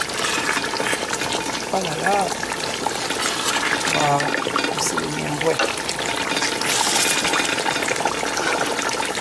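Palm nut sauce simmering over low heat in a metal pot, a steady bubbling hiss from the oily sauce now that its foam has gone and the fat has risen. A wooden spoon moves through it, with a sharp knock a little past the middle.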